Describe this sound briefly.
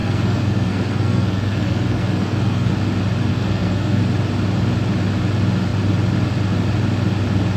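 Industrial thicknesser (wood planer) running steadily, an even machine hum with no change in pitch or load.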